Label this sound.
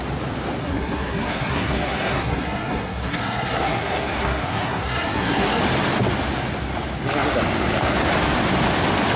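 ocean waves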